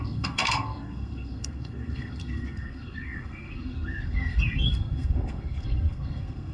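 Birds chirping, with a run of short rising chirps in the middle, over a low steady rumble. A brief sharp sound about half a second in.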